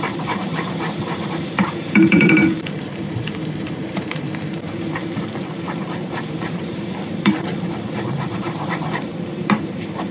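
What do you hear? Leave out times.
Sliced onions with whole spices sizzling in oil in a nonstick wok while a wooden spoon stirs and scrapes through them, with small clicks throughout.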